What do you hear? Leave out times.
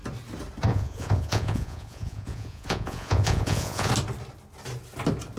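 Irregular knocks, bumps and scraping as yellow NM electrical cable is fed up through a drilled hole in a wooden cabinet.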